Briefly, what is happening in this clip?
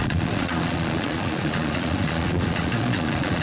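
Mitsubishi L300 van's engine idling steadily, heard from underneath the vehicle, with a few faint clicks.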